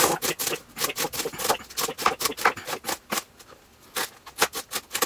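Kitchen knife chopping cabbage finely on a cutting board: a quick run of knife strikes, about five or six a second, pausing briefly about three and a half seconds in before resuming.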